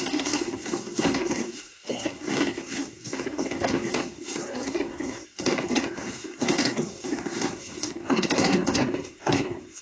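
Wooden spatula scraping and stirring shredded chicken filling in a metal pan, in repeated irregular strokes with short pauses, stopping about nine and a half seconds in.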